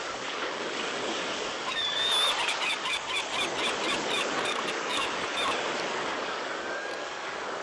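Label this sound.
ocean surf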